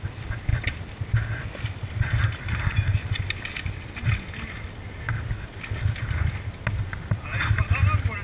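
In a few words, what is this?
mountain bike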